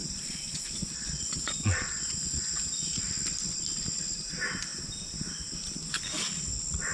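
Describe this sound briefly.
Steady high-pitched chirring of night insects, with a few faint clicks.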